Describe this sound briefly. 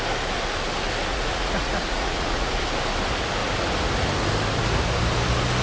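Floodwater rushing steadily across a road, an even unbroken rush.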